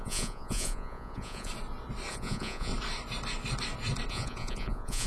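Pencil scratching on paper as lines are drawn over. There is a cluster of short strokes in the first second and more about five seconds in.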